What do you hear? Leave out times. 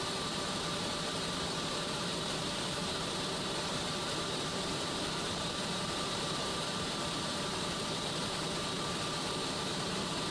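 Cockpit noise of an NH90 (Hkp 14) twin-turbine helicopter in cruising flight: a steady, loud rush of turbine and rotor noise with a constant whine held at one pitch.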